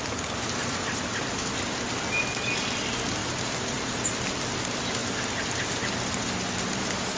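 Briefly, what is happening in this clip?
Light rain falling on tree leaves: a steady hiss with frequent small, high ticks of drops, and leaves rustling in the breeze.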